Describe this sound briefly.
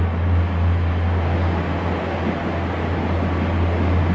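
Interior noise of a British Rail Class 142 Pacer diesel railbus under way: a steady low drone from its underfloor diesel engine with a continuous rumble of the wheels on the track.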